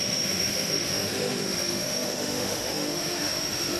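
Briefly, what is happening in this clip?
De Havilland Canada DHC-6 Twin Otter's two turboprop engines running as the aircraft taxis: a steady high turbine whine over loud propeller noise.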